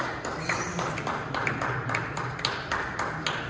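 Table tennis rally: the ball clicks sharply off the bats and table in quick succession, about five clicks a second.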